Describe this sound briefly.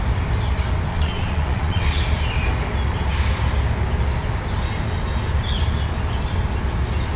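After a moment of silence, outdoor ambience cuts in.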